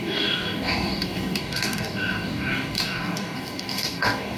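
Kitchen knife cutting raw green chillies held in the hand, a few sharp clicks as the blade snaps through the chilli against the thumb.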